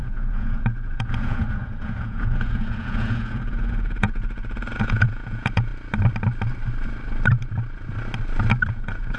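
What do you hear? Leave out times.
KTM off-road motorcycle engine running steadily while riding over a loose, rocky gravel track, with many sharp knocks and rattles from stones and the bike jolting over them.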